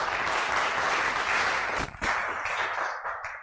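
Audience applauding at the end of a talk, dying away near the end, with a man's voice briefly over the start.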